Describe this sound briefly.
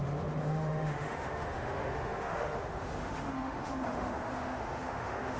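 Freight train approaching from a distance: a steady low rumble under outdoor ambience.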